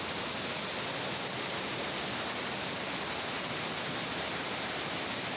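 Rushing river water cascading over rocks: a steady, even rush of white water.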